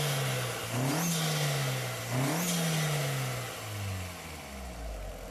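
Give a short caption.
Modified Skoda Octavia vRS 1.8-litre turbocharged four-cylinder engine revved in a few quick blips, each rising and falling back.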